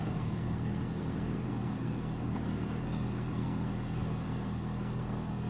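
4x4 engine running steadily at low revs while the vehicle crawls up a rocky off-road trail.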